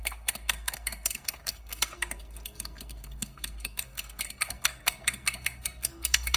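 Metal spoon beating eggs in a bowl: a fast, even run of clicks against the bowl, about seven a second, cutting off suddenly near the end.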